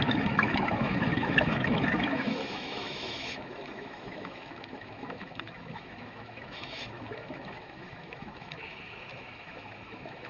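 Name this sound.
water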